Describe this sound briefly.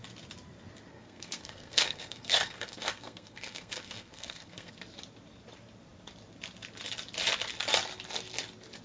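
Foil wrapper of a Panini Contenders basketball card pack crinkling and being torn open by hand, in two bursts of crackling.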